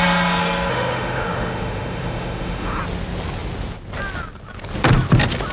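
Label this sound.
gong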